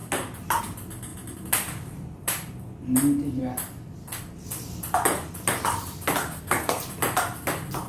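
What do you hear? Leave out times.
Table tennis rally: the plastic ball clicking off the rubber paddles and bouncing on the table, a rapid run of sharp ticks in quick alternation with short breaks between exchanges.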